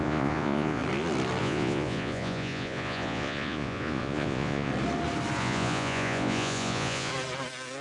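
Motocross bike engines revving on the track, several at once, their pitch rising and falling with the throttle and gear changes. The level dips briefly near the end.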